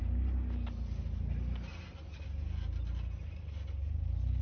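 Jeep engine running at low revs as it crawls over a trail obstacle. The throttle eases off about two seconds in, then picks up again.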